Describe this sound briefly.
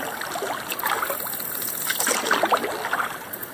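Kayak paddle strokes: the blade dipping, pulling and dripping in calm water, in two spells of several strokes each.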